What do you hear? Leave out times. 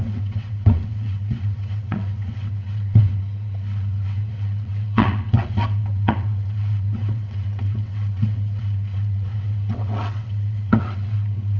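Wooden spatula scraping, knocking and tapping against a nonstick frying pan as it stirs and presses a thick mung bean and grated coconut filling, in irregular strokes over a steady low hum.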